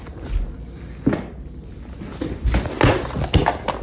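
A mini basketball hitting an over-the-door hoop's backboard and rim on a missed shot. It makes a few sharp knocks: a faint one about a second in, the loudest about three seconds in, and another just after it.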